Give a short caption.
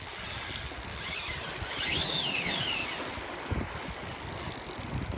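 Shimano Stella SW spinning reel's drag whining as a hooked fish pulls line off against it, in several rising-and-falling surges.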